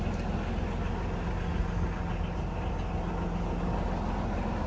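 An engine idling steadily, a low, even hum.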